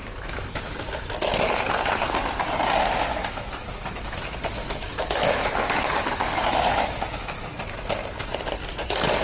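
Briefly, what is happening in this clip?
K'nex toy kart running on a plastic K'nex track.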